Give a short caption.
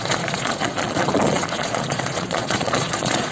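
Pot of water at a boil with sago pearls cooking in it.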